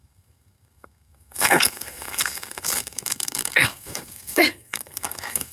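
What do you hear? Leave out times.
Staged toy cat fight: plastic cat figurines scuffed and knocked on concrete.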